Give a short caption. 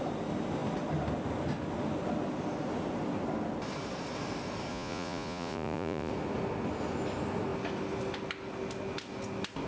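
Rubber-processing factory machinery running with a steady hum and whine, broken by scattered metallic clanks and knocks; the sound changes abruptly several times.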